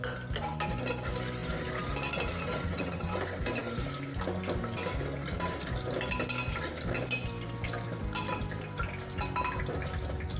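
Arbi (taro root) pieces sizzling as they fry in hot mustard oil in a pressure cooker, with a steel ladle clinking and scraping against the pot as they are turned.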